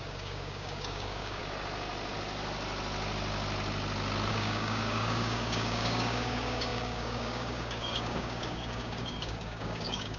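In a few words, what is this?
tractor engine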